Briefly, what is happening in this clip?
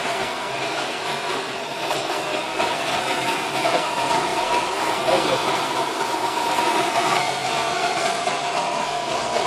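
Steady rush of air streaming over a glider's canopy, heard from inside the cockpit in flight, with a faint steady whistle on top.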